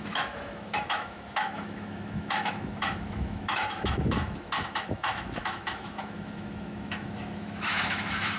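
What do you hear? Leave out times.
Case IH Quadtrac 470 diesel engine running steadily while the folded wings of a John Deere 2310 mulch finisher are lowered hydraulically for field work. The lowering sets off a string of metal clanks and rattles from the frame and tool bars.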